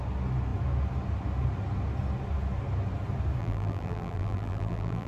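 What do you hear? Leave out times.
Passenger elevator car travelling upward.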